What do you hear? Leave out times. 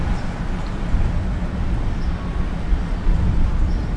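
A Pullman-Standard "Wartime" PCC streetcar rolling slowly around a curved loop track at a distance, under an uneven low rumble.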